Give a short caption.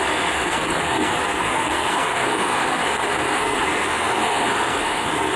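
InterCity passenger train running at speed, heard from inside the last carriage.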